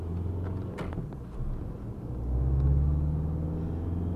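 Car engine and road noise heard from inside the cabin while driving, a steady low hum whose engine note grows louder for about a second midway. A single sharp click about a second in.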